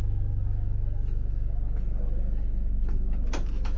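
Steady low rumble of a stationary train's idling diesel engines, with a few faint clicks over it.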